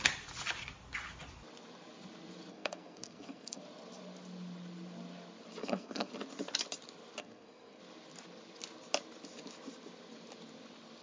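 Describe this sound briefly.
Sheets of cardstock and patterned paper being handled, laid down and smoothed flat by hand on a wooden table: light rustles and paper slides with occasional sharp taps.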